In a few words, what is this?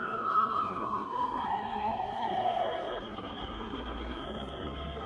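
siren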